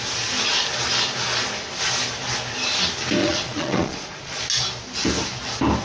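A ladle stirring and scraping spice paste in a wok, then knocking against the wok about six times in the second half.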